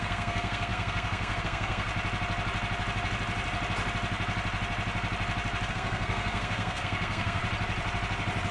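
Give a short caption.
Woodland Mills HM130 portable bandsaw mill running: its gas engine runs steadily while the band blade saws through a log.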